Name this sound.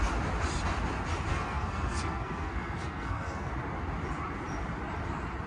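subway train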